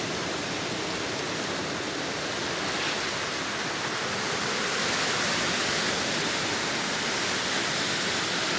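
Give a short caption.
Large ocean waves crashing against the shore.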